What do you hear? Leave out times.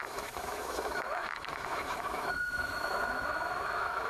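A 1/10-scale RC monster truck driving on a dirt track, recorded from its onboard camera: the motor whines, its pitch dipping and rising with the throttle, over constant crackling and scraping of the tyres and chassis on loose dirt.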